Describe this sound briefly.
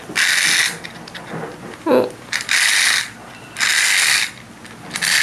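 Clockwork wind-up key of a plush toy mouse being turned. It makes five short bursts of ratchety clicking, one for each twist of the key.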